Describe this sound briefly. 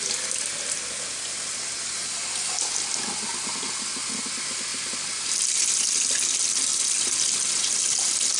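Tap water running into a stainless steel sink as a glass coffee-maker carafe is rinsed and filled under it, with water pouring back out of the glass.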